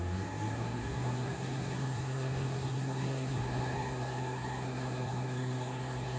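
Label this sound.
car crusher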